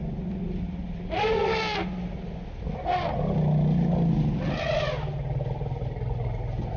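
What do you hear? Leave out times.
African bush elephants trumpeting.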